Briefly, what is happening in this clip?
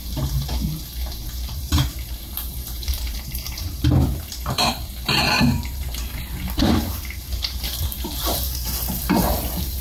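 Ground meat frying in a metal pot with a steady sizzle, while a wooden spoon scrapes and stirs it as the meat is scooped out into a bowl.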